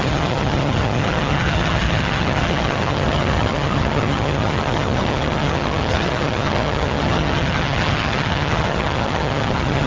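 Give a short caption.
Hurricane Ian's winds gusting through palm trees, with wind buffeting the microphone as a heavy low rumble.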